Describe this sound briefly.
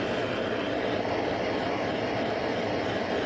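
Hand-held gas torch burning with a steady rushing hiss as its flame heats a copper boiler for silver soldering.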